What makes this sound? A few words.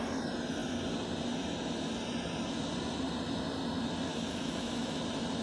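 radio static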